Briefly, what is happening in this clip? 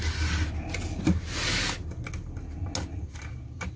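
Hands working a foam pool noodle with a tape measure and marker pen: irregular rubbing and scratching on the foam, coming and going in short bursts.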